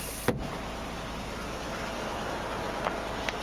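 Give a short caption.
2004 Land Rover Freelander's engine idling, a steady hum heard from inside the cabin.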